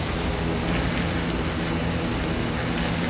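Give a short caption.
Steady low buzzing of insect wings: Asian giant hornets caught on sticky trap paper beating their wings.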